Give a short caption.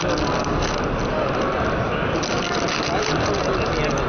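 Foil trading-card pack wrappers (Panini Mosaic) crinkling and crackling in short sharp bursts as the packs are handled and opened, over a steady murmur of background crowd chatter.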